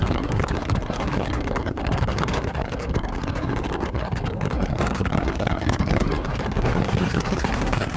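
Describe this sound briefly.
Wind buffeting the microphone of an inflatable boat running at speed, over the rush of water and spray along the hull.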